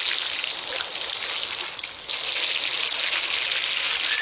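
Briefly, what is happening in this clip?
Birds chirping.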